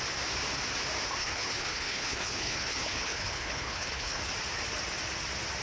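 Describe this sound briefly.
Green mussels cooking in a pan over a wood fire, giving a steady sizzling hiss with a few faint crackles.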